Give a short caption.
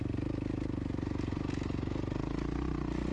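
Yamaha WR450F dirt bike's single-cylinder four-stroke engine running at varying revs as it is ridden.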